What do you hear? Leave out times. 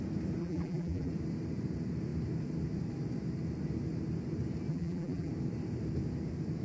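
Airliner's turbofan engines at takeoff power heard inside the cabin from a window seat over the wing.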